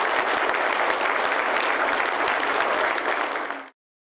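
Audience applauding, a dense crackle of many hands clapping, which cuts off suddenly near the end.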